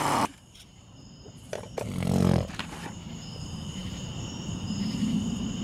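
Traxxas T-Maxx's 3.3 nitro engine running at a high buzzing pitch, then cutting out suddenly less than half a second in. A short low buzz comes about two seconds later, then crickets chirp steadily.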